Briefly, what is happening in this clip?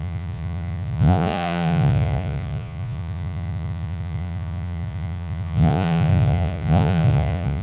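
Yamaha Niken GT's 847 cc three-cylinder engine idling steadily through an Akrapovic exhaust, with throttle blips.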